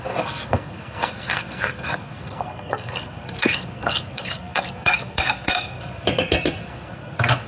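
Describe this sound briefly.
A metal fork clinking and scraping in a ceramic bowl while stirring mashed banana.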